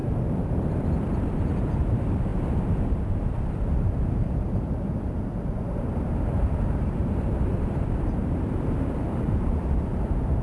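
Wind rushing over a microphone carried in paragliding flight: a loud, steady low rumble with a hiss above it.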